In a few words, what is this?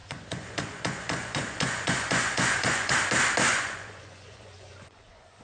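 hammer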